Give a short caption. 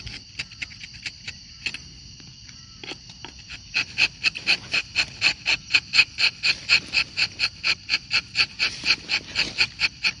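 Steady high insect drone.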